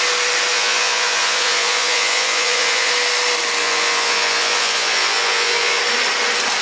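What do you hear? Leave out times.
Upright bagless vacuum cleaner running steadily with a steady whine, switched on as a test after its clogged hose was cleared.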